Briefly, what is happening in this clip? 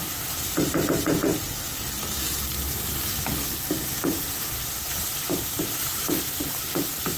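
Diced onions sizzling in hot oil in a non-stick pot as they sauté, stirred with a wooden spoon that scrapes and knocks against the pot.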